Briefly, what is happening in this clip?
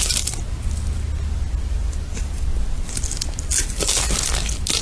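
Utility-knife blade scraping and cutting into dry bar soap, with small scored cubes of soap crumbling off in crisp, crackly bursts.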